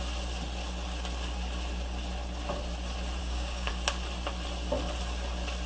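Diced vegetables cooking in butter and flour, a roux, sizzling softly in a pot while being stirred with a spatula, with a few light taps of the spatula against the pot about three and a half to four and a half seconds in. A steady low hum runs underneath.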